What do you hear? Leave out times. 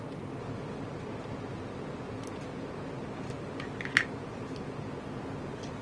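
Small embroidery scissors snipping the threads between chain-pieced quilt pieces, with fabric being handled: a scattering of short, sharp clicks.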